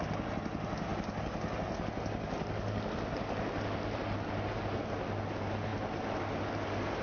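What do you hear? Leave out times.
A formation of Marine Corps AH-1 Cobra and UH-1 Huey helicopters flying low past, a loud, steady, rapid beating of many rotor blades over a low turbine hum.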